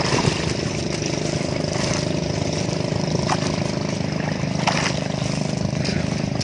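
Small boat engine running steadily, a low even drone, with a few light knocks over it.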